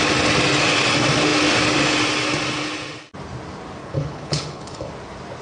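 Electric hand mixer running steadily, its beaters churning cake batter in a stainless steel bowl. It winds down and stops a little past halfway, followed by a few light knocks.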